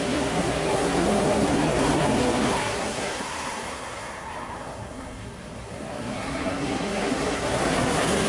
新城鄉順安村, Hualien County - Sound of the waves
Sound of the waves, Aircraft flying through, The weather is very hot
Zoom H2n MS+XY